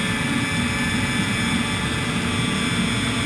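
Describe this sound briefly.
Electric bead roller running steadily as the edge of an 18-gauge cold-rolled steel gas-tank half is fed between its dies to roll in a body step: an even motor drone with no hammer strikes.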